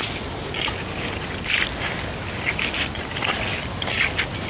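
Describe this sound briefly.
Metal ice skimmer scooping and scraping ice chips out of a fishing hole drilled through the ice: a run of short, irregular crunching scrapes.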